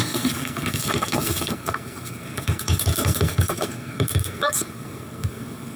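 Scattered light clicks and taps of plastic on plastic and on the tabletop: an ink pad being uncapped and a clear acrylic stamp block being handled, inked and pressed down onto card.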